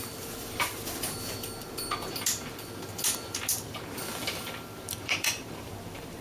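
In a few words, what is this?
clicks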